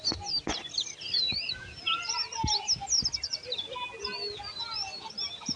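Several small birds chirping and twittering in quick, overlapping calls, with two sharp clicks in the first second and a softer knock a couple of seconds in.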